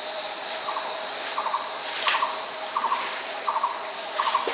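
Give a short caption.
Forest ambience.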